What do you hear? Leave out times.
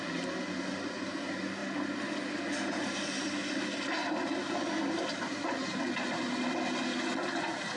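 Heavy earthmoving machines at work, a bulldozer, a wheel loader and dump trucks: steady diesel engine noise with rushing and rattling, and a few sharp metal clanks.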